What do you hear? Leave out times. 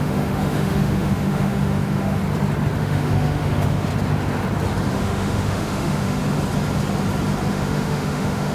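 Cotton waste cleaning machine running: a steady motor hum under a broad rushing noise of air and fibre moving through it.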